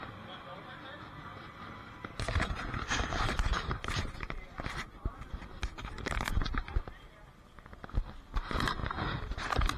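Handling noise from a carried camera: irregular clusters of knocks, scrapes and rubbing crackle on the microphone, starting about two and a half seconds in after a quieter stretch of background.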